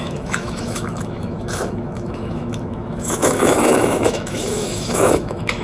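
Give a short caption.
Slurping and chewing spicy instant noodles.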